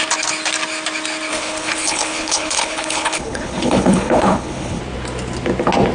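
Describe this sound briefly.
Sharp clicks and knocks of graphite ingot molds being handled, tapped and flipped with metal tongs to release freshly cast ingots.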